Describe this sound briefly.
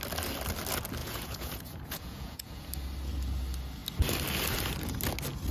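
Unboxing handling noise: a cardboard box and clear plastic packaging being handled, with crinkling plastic, rustling cardboard and small knocks.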